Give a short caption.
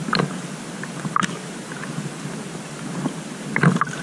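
Shallow sea water lapping and sloshing against a camera held at the waterline.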